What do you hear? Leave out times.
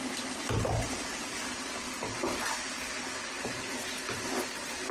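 Rice, chickpeas and chicken sizzling in a nonstick wok while a wooden spatula stirs them, scraping and now and then knocking sharply against the pan.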